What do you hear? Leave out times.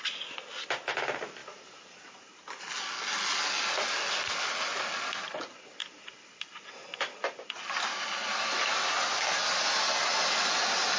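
Model railway train running on the track.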